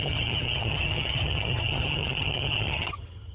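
A dense frog chorus calling in one steady, high-pitched band, over a low rumble of distant highway traffic. Both cut off suddenly a little over two and a half seconds in.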